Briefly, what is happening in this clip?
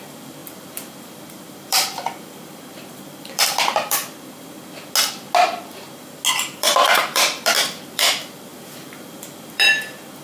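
A metal spoon scraping and tapping against a container as thick sauce is spooned out, heard as sharp clicks at irregular intervals, some in quick runs.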